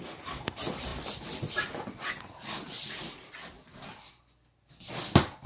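Basenji digging and pawing at bed sheets: rapid scratching and rustling of fabric. The scratching pauses briefly, then there is one sharp thump about five and a half seconds in.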